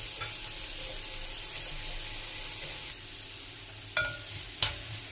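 Grated carrot and onion frying in butter in a pan, sizzling steadily. Twice near the end a utensil knocks sharply against the pan.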